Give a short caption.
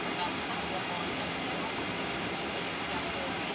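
Cabin noise of a Boeing 737-800 taxiing at low thrust, heard from inside the cabin at a window seat: its CFM56-7B turbofans run at a steady idle with an even rushing noise and a steady low hum, with no spool-up.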